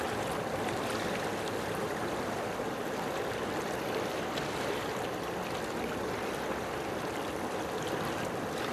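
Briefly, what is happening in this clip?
Steady rushing water, an even wash with no breaks.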